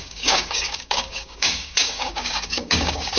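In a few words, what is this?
tool clatter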